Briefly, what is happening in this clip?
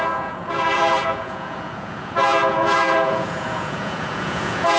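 Train whistling in a string of clips.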